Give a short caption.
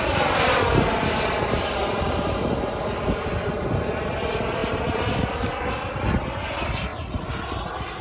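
Scale RC SAAB 35 Draken jet model in flight.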